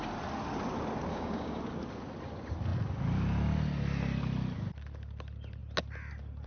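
Road traffic with car engines running, with a louder low engine drone for about two seconds in the middle.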